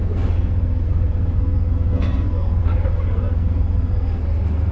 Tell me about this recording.
recorded outside, trains, repairing works etc. june 6, 2008. - project: "hasenbrot - a private sound diary"